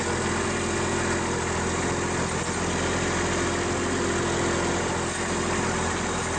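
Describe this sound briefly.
Kubota compact tractor's diesel engine running steadily, its note shifting a few times.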